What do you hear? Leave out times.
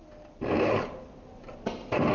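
Steel hand file drawn across the teeth of a crosscut handsaw to sharpen it.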